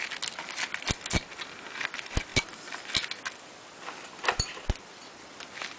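A series of irregular sharp clicks and light metallic knocks as a small engine's ignition coil and its metal bracket are handled, metal tapping against metal.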